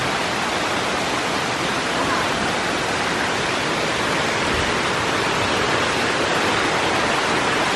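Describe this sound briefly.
Steady rush of a stream of water cascading over rocks.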